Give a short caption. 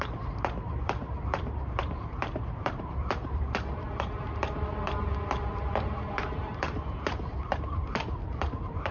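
Jump rope skipping.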